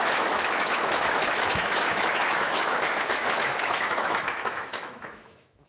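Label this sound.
audience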